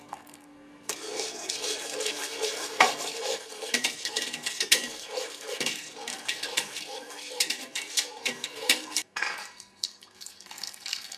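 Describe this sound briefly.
Wire whisk stirring custard in a large aluminium stockpot.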